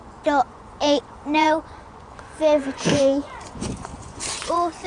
Efford Walk Two: Reading gravestone in Elephants graveyard - Reading gravestone in Elephants graveyard